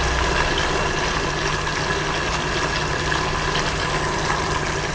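Thick cream-based gravy simmering in a pan, a soft steady bubbling with faint small pops, over a faint steady hum.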